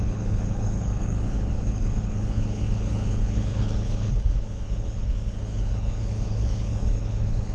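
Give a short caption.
Fiat Ducato camper van's engine running hard under way, heard from inside the cab over road and wind noise. The engine note holds steady.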